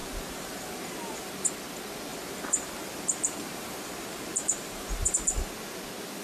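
Steady rush of the Brooks Falls waterfall, heard through the bear cam's outdoor microphone. Sharp high ticks, often in pairs, come every second or so. There are a few low thumps about five seconds in.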